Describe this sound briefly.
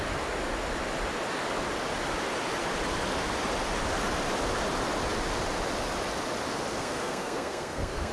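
Ocean surf breaking on a sandy beach: a steady rushing wash of waves.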